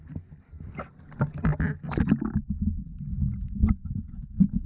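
Water splashing and sloshing around a camera at the sea surface. About halfway through the camera goes under and the sound turns to a muffled low underwater rumble, with a few sharp clicks.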